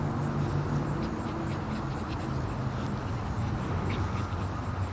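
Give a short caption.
Alaskan Malamute puppies making small squeaky yips at play, over a steady low mechanical hum.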